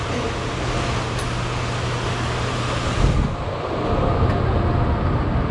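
Steady rushing air with a low hum from the building's ventilation at the entrance doorway. About three seconds in, after a low thump, this gives way to quieter open-air ambience with a few faint ticks.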